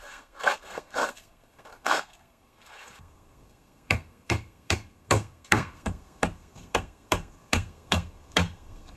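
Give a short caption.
Hand saw cutting through a wooden board in quick, rhythmic back-and-forth strokes, in several runs with short pauses.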